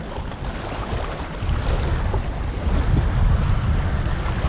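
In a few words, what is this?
wind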